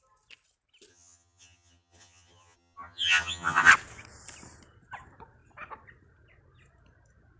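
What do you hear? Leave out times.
Chickens clucking.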